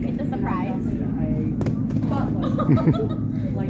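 A person laughing: two short, loud cries falling in pitch near the end, over a steady low hum. A single sharp click comes about two seconds in.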